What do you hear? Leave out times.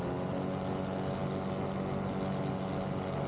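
Paramotor engine and propeller droning in flight, the pitch rising and falling with the throttle.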